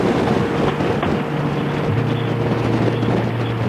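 Harley-Davidson Fat Boy's V-twin engine running at highway speed, with wind rushing over the handlebar-mounted microphone; the engine note steps down about two seconds in.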